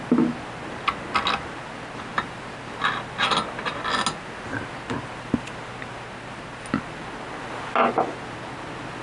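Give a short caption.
Small metal engine parts and tools being handled on a wooden workbench.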